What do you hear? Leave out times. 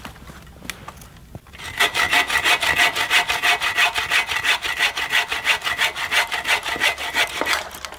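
Agawa Boreal21 folding bow saw cutting through a standing dead cedar trunk, drying with its bark peeling, in fast, even strokes.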